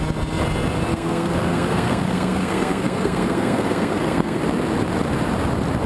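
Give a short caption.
Racing kart's two-stroke engine at full race pace, heard on board, its pitch climbing slowly along the straights and dropping back as it lifts for the corners, several times over.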